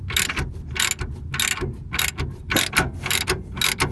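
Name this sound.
ratchet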